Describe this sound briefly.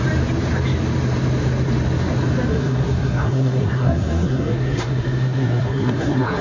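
ATR 72-600's Pratt & Whitney PW127 turboprop engines and propellers running while the aircraft taxis, heard inside the cabin as a loud, steady low drone.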